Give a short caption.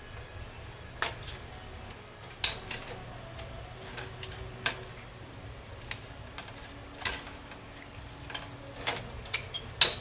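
Irregular clicks and small knocks of plastic and sheet-metal parts being handled while an HP LaserJet Pro M26-series printer is taken apart.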